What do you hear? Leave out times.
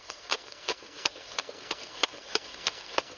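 Close-up chewing and lip-smacking of someone eating chicken wings.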